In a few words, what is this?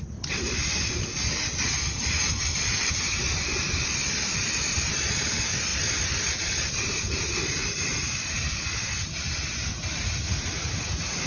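drill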